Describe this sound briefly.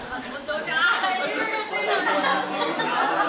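Several people talking at once: overlapping group chatter in a large room.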